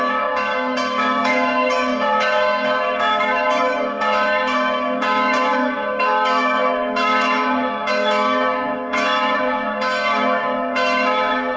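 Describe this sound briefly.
Several bronze church bells swinging and ringing together, heard close up inside the bell tower. Their clapper strikes follow one another closely and overlap, and each stroke rings on.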